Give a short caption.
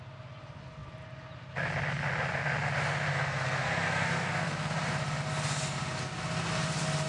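CN diesel freight locomotive passing close.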